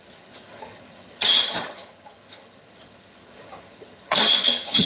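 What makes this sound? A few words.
disc golf basket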